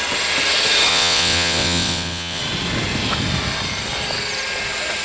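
Radio-controlled model helicopter flying overhead, its rotor and motor giving a steady whine that swells slightly about a second in.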